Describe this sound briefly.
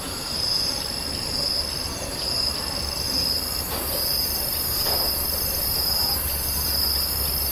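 Insects calling outdoors.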